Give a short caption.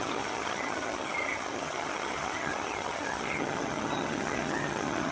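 Airbus A330 jet on final approach to landing.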